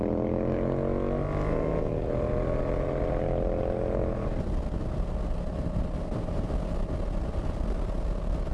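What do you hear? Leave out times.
Yamaha MT-07 parallel-twin engine, fitted with an aftermarket Yoshimura exhaust, accelerating through the gears.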